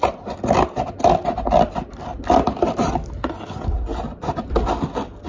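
Scissors cutting through a painted cardboard milk or juice carton, with repeated snips about two a second.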